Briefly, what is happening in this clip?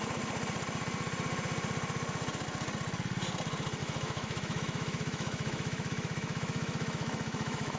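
Small engine of a 1.5-inch-scale ride-on diesel switcher, running steadily like a lawn mower as the locomotive pushes a snow plow through snow.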